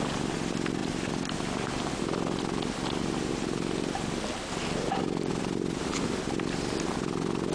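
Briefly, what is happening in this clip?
Domestic cat purring steadily.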